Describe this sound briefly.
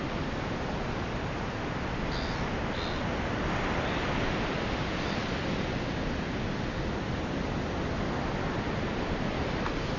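Ocean surf breaking on a sandy beach, the waves rushing in and washing out.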